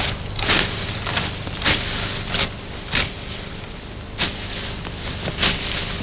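Tall weeds and grass rustling as hands push and pull through them: a string of short, sharp rustles roughly a second apart, unevenly spaced.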